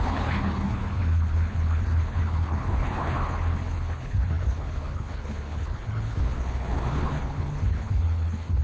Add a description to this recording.
At the roadside, Traffic Sound, Wedding Banquet